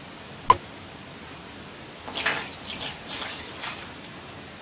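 Borax solution poured from a small glass into a pool of glue and shaving cream, the activator step in making slime, with faint trickling and splashing in short spells about halfway through. A single sharp click, a little under half a second in, is the loudest sound.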